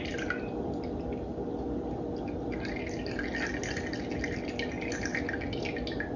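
Margarita dripping and trickling in a thin stream into a cocktail glass, faint: a brief spell of drips at the start, then a longer run of drips from about three seconds in.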